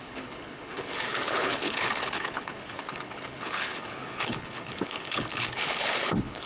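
Sunroof shade, still in its protective plastic wrap, handled by hand: the plastic crinkles and rustles from about half a second in, then several sharp clicks and knocks follow as the shade is moved.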